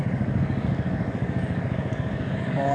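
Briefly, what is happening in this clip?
An engine running steadily at idle with a fast, even throb.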